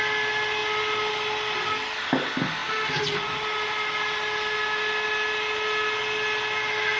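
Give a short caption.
Handheld drywall cut-out router running at a steady high whine as its spiral bit, with a guide point, cuts round pipe holes through gypsum board.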